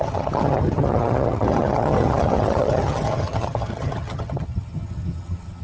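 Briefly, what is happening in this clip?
Riding in a vehicle over a snowy track: a low engine rumble and wind buffeting the microphone.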